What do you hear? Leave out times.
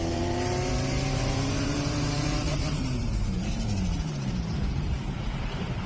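Skid car's engine revving hard, heard from inside the cabin.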